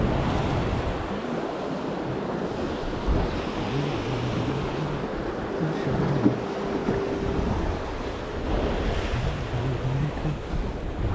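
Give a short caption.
Ocean surf washing and breaking over jetty rocks, with wind buffeting the microphone.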